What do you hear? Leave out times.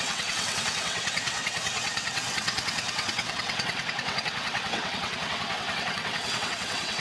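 Band sawmill running with a rapid steady machine beat.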